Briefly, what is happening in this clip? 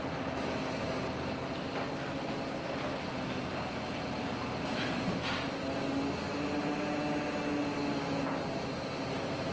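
Steady drone of a fishing boat's engine and deck machinery, with a humming tone that swells and fades over and over and a few sharp clacks.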